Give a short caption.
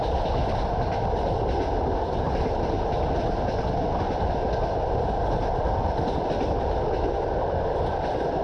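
Passenger train coach running at speed: a steady rumble of the wheels on the rails, with irregular clicks and knocks as the wheels run over rail joints.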